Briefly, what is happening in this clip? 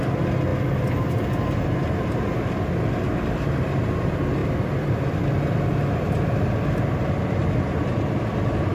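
Diesel engine of a 2005 Chevrolet C4500 Kodiak utility truck pulling steadily, heard from inside the cab with road and tyre noise, as the truck accelerates from about 50 to 60 mph.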